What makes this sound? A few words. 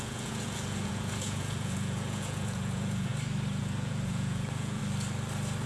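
engine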